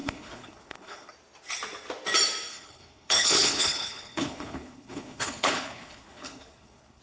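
Tools and metal parts being handled and shifted in the cargo area of a van: a series of knocks and rattles, the loudest near the middle.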